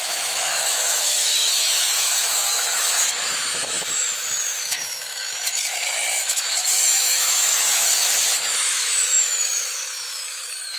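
Angle grinder with a cut-off disc cutting into the rusty steel floor plate of a manure spreader, a loud steady grinding hiss that tails off near the end. A single sharp knock follows just before the end.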